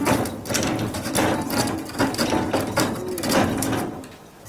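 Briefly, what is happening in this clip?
Cat scratching its claws on a wooden door frame.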